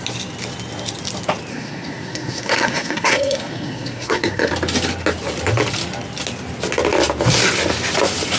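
Hollow plastic Easter eggs clicking and clacking as they are handled, a green egg's two halves pressed shut and the egg set down on a table. Scattered sharp plastic clicks, with a quick cluster near the end.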